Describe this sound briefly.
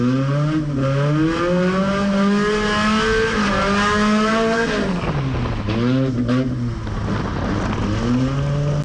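Volvo drift car's engine revving up and down under throttle while sliding on a wet track, heard from inside the windowless cabin. The pitch rises and falls over and over as the throttle is worked, with a few sharp dips in revs.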